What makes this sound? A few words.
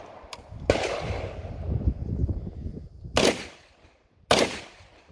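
rifle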